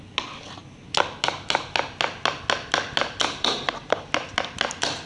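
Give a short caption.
A spoon beating jalebi batter by hand in a bowl: a few scattered taps.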